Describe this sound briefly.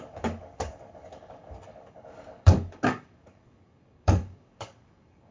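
Small ball from a mini basketball hoop thumping against the door-mounted backboard and bouncing on the floor.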